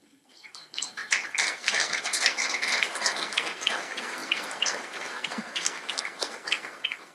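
Audience applauding: many people clapping, starting about a second in, building quickly and tapering off near the end.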